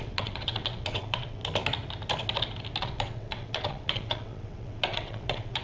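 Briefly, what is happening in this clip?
Typing on a computer keyboard: irregular runs of key clicks.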